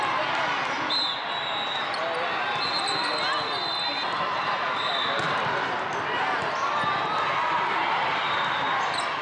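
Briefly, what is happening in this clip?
Busy volleyball tournament hall: many overlapping voices, volleyballs being hit and bouncing on the courts, and sneakers squeaking on the court floor, in a large hall.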